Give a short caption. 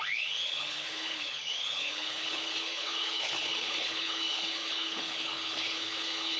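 Electric mixer beating thin liquid pancake batter.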